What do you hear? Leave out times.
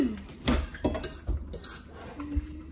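Forks clinking and scraping on breakfast plates as several people eat.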